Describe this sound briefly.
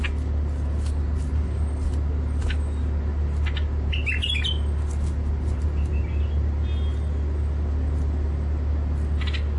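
Caged white-eared bulbul giving a few short, scattered chirps over a steady low hum.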